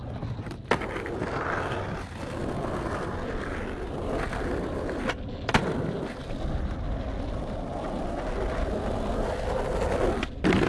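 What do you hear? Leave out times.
Skateboard wheels rolling over asphalt, broken by several sharp clacks of the board popping and landing.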